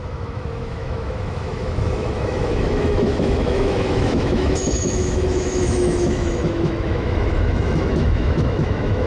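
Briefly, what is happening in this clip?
JR Central 311 series electric train coming into the station, its running noise growing louder, with a tone that slowly falls in pitch as it slows.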